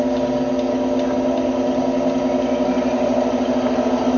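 Treadmill DC motor driving an Atlas 618 metal lathe through pulleys, running with a steady hum of several tones while its speed is stepped up from the control panel's button.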